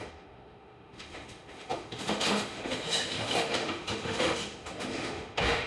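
Kitchen utensils clattering as someone rummages through a drawer for a spatula, a quick run of rattles, then one sharp knock near the end.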